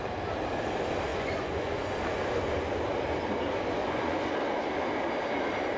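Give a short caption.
A train running past, with a steady, continuous noise of wheels rolling on the rails.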